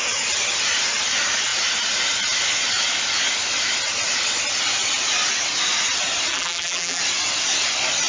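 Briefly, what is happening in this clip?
Slurry-blasting nozzle running continuously, a steady loud hiss as the jet of compressed air, water and abrasive strikes the steel deck, stripping corrosion and washing off salt.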